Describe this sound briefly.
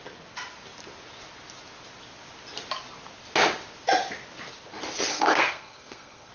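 Scattered small clicks and knocks of toddlers eating at plastic high-chair trays while a sippy cup is handled.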